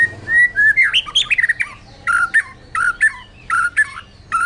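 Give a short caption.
White-rumped shama singing loudly.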